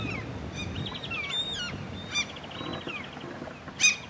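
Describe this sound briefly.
Birds calling over open water, with many separate calls throughout.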